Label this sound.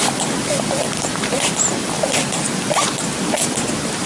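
animal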